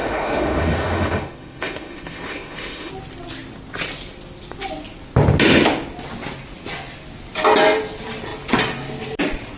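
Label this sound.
pouring milk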